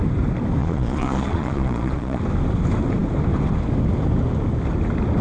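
Small motorboat under way: a steady low rumble of the boat running through choppy water, with wind buffeting the microphone.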